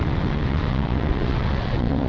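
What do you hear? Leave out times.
Loud, steady rush of wind buffeting the microphone of a camera carried in wingsuit flight, rising and easing slightly now and then.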